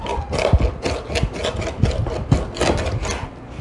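A mezzaluna rocking knife chopping hard, fresh marshmallow root on a wooden cutting board: a quick, uneven run of knocks, about four a second.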